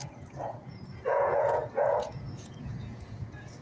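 A dog barks twice in quick succession a little over a second in, with a couple of fainter sounds just before.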